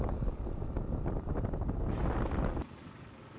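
Wind buffeting the microphone during a scooter ride, a loud rumble that cuts off suddenly about two and a half seconds in, leaving a much quieter steady hiss.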